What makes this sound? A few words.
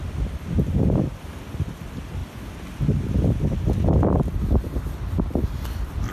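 wind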